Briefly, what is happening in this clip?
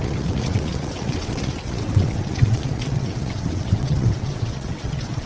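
Steady rain falling.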